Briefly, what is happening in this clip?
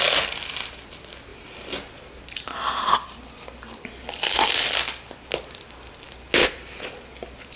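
Close-up crunching of a crusty ciabatta being bitten into.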